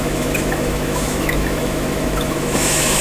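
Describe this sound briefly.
Aquarium filter running.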